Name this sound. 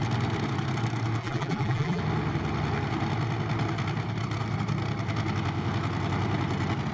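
dragster engine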